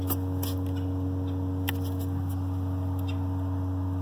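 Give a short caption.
A steady, very low-pitched hum with fainter higher tones above it, heard around a Jeep Cherokee XJ after its engine has been shut off and its battery removed. The owner cannot identify its source.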